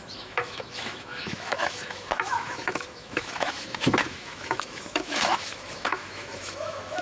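A thin wooden rolling pin knocking and tapping on a floured wooden board as a sheet of flatbread dough is rolled out and flipped over the pin. Irregular sharp knocks, the loudest about two, four and six seconds in.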